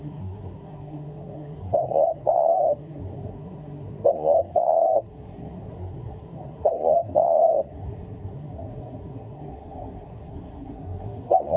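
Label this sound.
spotted dove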